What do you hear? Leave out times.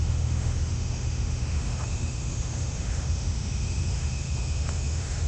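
Crickets chirring steadily in the evening over a constant low rumble.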